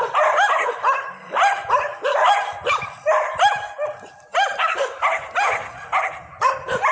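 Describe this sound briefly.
A pack of stray dogs barking and yipping almost without a break, many barks overlapping in quick succession.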